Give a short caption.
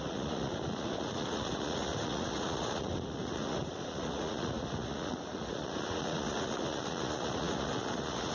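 Ocean surf breaking and washing up a rocky sand beach in a steady roar of waves, with wind rumbling on the microphone.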